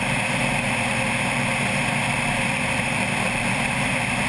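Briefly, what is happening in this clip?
Single-engine bush plane's engine and three-bladed propeller droning steadily in cruise flight, with wind rumbling on the externally mounted microphone.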